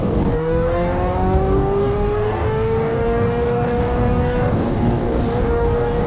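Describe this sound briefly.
Honda CBR1000RR sport bike's inline-four engine at highway speed, heard from the rider's seat under steady wind rush.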